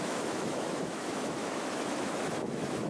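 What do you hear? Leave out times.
Strong gusting wind rushing in swells that rise and fall, buffeting the microphone.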